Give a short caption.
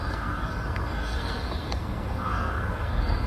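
Crows cawing several times.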